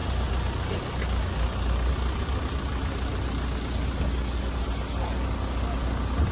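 Steady low rumble and hiss of road vehicles running, with one brief thump near the end.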